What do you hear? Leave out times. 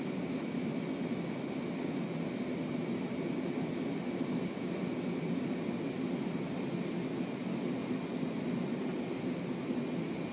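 Steady flight-deck noise of a Fokker 100 jet airliner on final approach: airflow and its Rolls-Royce Tay turbofans, even and unchanging, with a faint steady high whine above.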